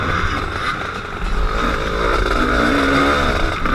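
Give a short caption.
Two-stroke KTM 250 SX motocross bike engine revving up and falling back over and over as it is ridden, with short knocks and thumps here and there.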